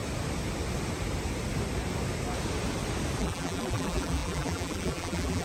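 Murchison Falls on the Nile: the steady roar of white water rushing over the rapids and plunging down the falls. It is a dense, even rush, heaviest in the low rumble.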